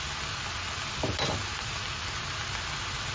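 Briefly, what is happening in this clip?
Garlic chives, carrot and onion sizzling steadily in a nonstick frying pan as they are stir-fried, with scattered sharp clicks and knocks of the tongs against the pan.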